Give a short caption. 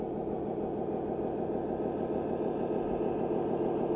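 Simulated diesel engine sound from the sound unit of a scale RC Scania 8x8 dump truck, idling and revving while the tipper dumps its load.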